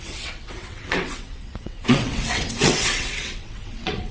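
A baking pan going into a Gefest gas oven: clattering and metal knocks from the pan, rack and oven door, with two sharp hits in the middle and the door pushed shut near the end.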